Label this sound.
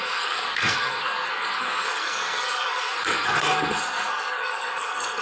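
mussel shells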